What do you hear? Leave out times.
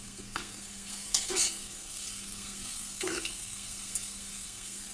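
Chopped onions and green chillies sizzling in hot oil in a pressure cooker, stirred now and then, with a few sharp knocks of the utensil against the pot.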